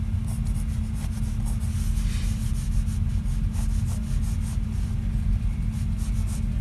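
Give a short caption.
Pencil scratching on sketchbook paper in short strokes, on and off, as lines are sketched. A steady low hum runs underneath.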